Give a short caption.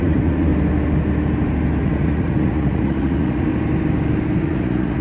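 The diesel generator set of a passenger train's generator car running with a steady drone.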